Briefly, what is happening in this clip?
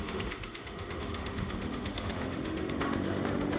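An engine running steadily with a fast, even pulse.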